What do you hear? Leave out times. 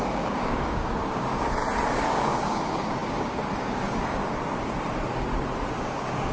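Vehicle engines running at idle.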